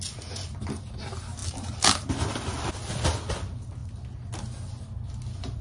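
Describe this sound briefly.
A large cardboard box being opened: flaps folded back and packing material rustled.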